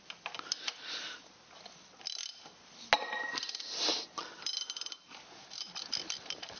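A ratchet wrench on the crankshaft pulley bolt of a Ford Essex V6 clicks in short rapid runs, with knocks of metal tools, as the engine is turned over by hand to work the fuel pump. The sound cuts off suddenly near the end.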